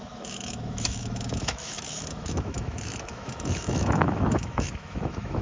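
Boat's outboard motor running with a steady low hum while a trolling rod's reel is cranked in, giving scattered clicks. From about three and a half seconds in, gusts of wind buffet the microphone.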